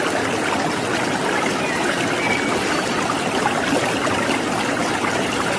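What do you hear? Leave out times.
Small fountain jet splashing steadily into a koi pond, a continuous splashing and trickling of water.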